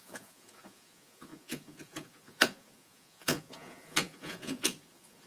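Irregular small sharp clicks and taps of hand tools working the nut and washer off a rotary switch shaft in a vintage stereo receiver's chassis, about eight in all, the sharpest near the middle.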